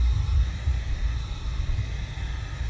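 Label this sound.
wind, heat gun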